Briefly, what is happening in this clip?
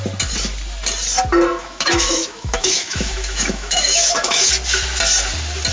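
A long metal spatula stirring and scraping a potato and vegetable curry in a metal kadai, with many clinks against the pan over a steady frying sizzle.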